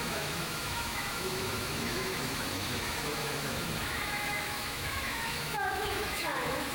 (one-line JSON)
{"title": "保安宮, 壯圍鄉過嶺村 - walking in the temple", "date": "2014-07-26 14:16:00", "description": "In the temple, Traffic Sound, Birdsong sound, Small village\nSony PCM D50+ Soundman OKM II", "latitude": "24.76", "longitude": "121.82", "altitude": "9", "timezone": "Asia/Taipei"}